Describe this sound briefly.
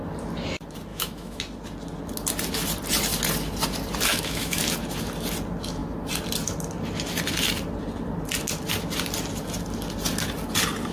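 Foil wrappers of processed cheese triangles crinkling and tearing as they are peeled open, with the rustle of plastic food-prep gloves.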